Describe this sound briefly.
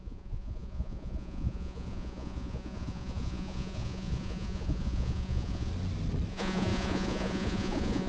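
A box truck's engine rumbles as it approaches.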